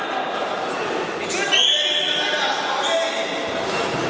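Several voices talking and calling out, echoing in a large sports hall, with a short high-pitched call about two seconds in.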